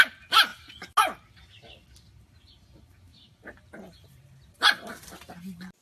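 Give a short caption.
Puppy barking: five sharp barks in quick succession.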